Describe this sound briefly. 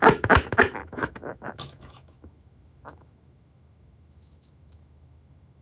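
Slime-filled rubber balloon crackling and clicking as fingers squeeze and handle it, in two runs of rapid crackles separated by a short pause.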